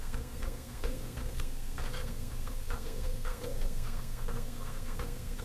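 Marker pen writing a short phrase on paper: a run of short, irregular scratchy strokes, over a faint steady low hum.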